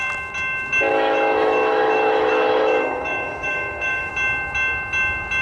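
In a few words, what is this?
train horn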